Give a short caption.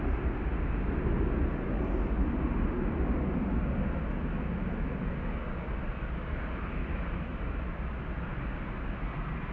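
Boeing 757's jet engines running at takeoff power, the rumble slowly fading as the airliner flies away.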